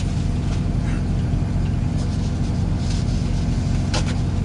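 Steady low drone of an idling diesel truck engine heard inside the sleeper cab. Near the end come a couple of soft crinkles from a paper towel being folded.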